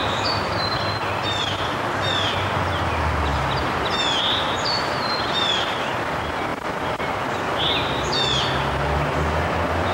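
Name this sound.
bird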